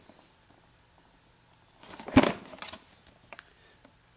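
Cardboard product box being turned over in the hands: a short rubbing rustle with a sharp knock in its middle, about halfway through, then a couple of small clicks.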